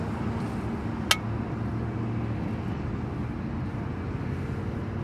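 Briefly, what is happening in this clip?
Steady road traffic on a busy highway: vehicle engines and tyres in a continuous rumble with a low hum.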